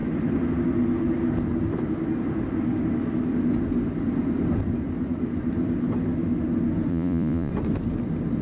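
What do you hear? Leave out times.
Car engine and road noise heard from inside the cabin while driving at moderate speed, a steady low rumble whose engine note shifts a little as the speed changes.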